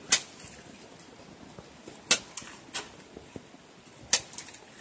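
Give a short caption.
Cement slurry being flung with a brick trowel onto a block wall as a spatter-dash coat before plastering.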